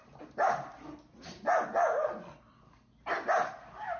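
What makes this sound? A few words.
dog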